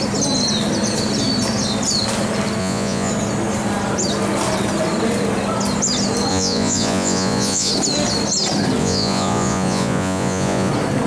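Small birds chirping in quick runs of high notes, in bursts near the start and again in the second half, over a steady low hum.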